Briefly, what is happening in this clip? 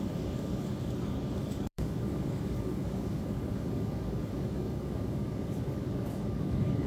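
Steady low rumble of an Embraer 175 jet's cabin in flight: airflow and its twin turbofan engines heard from a window seat.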